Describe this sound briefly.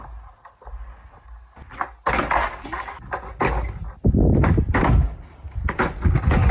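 A skateboard thudding and clattering on a concrete driveway, in clusters of sharp knocks and thuds with some longer stretches of low rolling rumble.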